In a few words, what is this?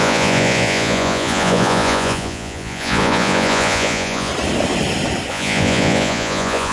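sea waves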